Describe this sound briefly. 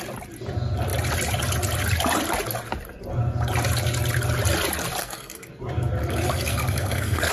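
Panasonic NA-F140B6 top-loading washing machine agitating a full tub of water in its tub-cleaning cycle.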